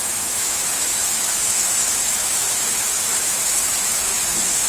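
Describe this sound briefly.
Heavy rain falling steadily: a dense, even hiss, with water running off a roof edge.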